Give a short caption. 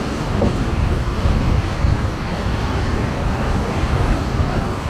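Outdoor seaside ambience: a steady rush of wind on the microphone.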